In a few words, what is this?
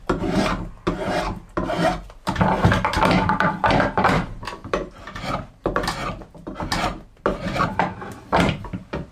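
rasp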